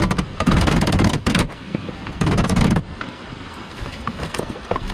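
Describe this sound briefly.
Welder laying tacks and short welds on a sheet-steel firewall panel.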